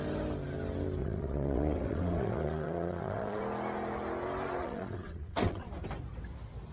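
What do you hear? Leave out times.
Pickup truck engine revving up and down while the truck spins donuts.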